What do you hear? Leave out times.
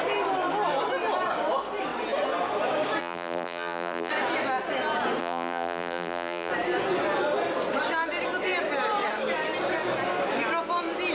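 Crowd chatter: many people talking at once in overlapping conversations, a steady hubbub with no breaks.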